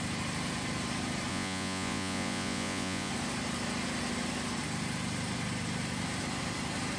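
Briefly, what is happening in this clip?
Peanut grinding machine running steadily, a constant engine-like drone as the grinder extrudes ground peanuts.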